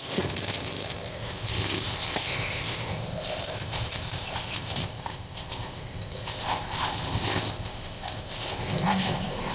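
Great Dane puppy tearing and chewing at weeds in a lawn: crackling and rustling in short, uneven bursts.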